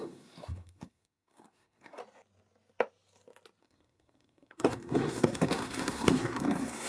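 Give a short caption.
Plastic stretch wrap and packing tape on a cardboard box being slit with a box cutter and torn open, with crinkling plastic and rustling cardboard, in several bursts.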